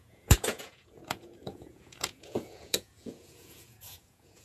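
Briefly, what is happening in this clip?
Plastic Lego bricks clicking and tapping as they are pressed onto a small build on a wooden tabletop.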